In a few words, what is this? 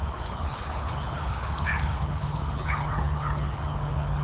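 insects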